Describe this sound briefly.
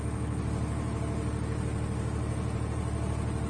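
Scrap car baler's power unit running steadily, a constant machine hum with a fixed droning tone, while its hydraulic grab lifts a car shell.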